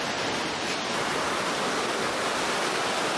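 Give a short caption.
Ocean surf breaking and washing over a rocky shore, a steady rushing wash.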